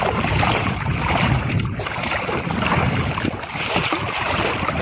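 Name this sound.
wind, water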